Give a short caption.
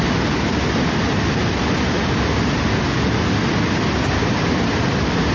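Fast-flowing stream rushing steadily, a loud even wash of water.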